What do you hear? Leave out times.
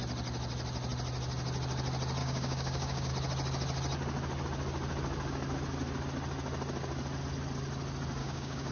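Robinson R44 Raven II helicopter running, heard from inside the cabin.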